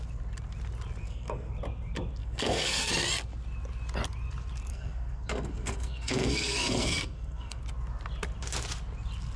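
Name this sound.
impact driver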